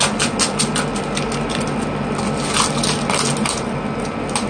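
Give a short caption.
Mixed vegetables spooned into a pan of simmering coconut milk.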